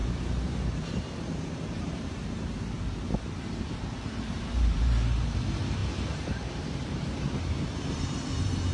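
Vintage cars' engines running with a low rumble as the cars roll slowly past one after another. The rumble swells loudest about five seconds in and again near the end.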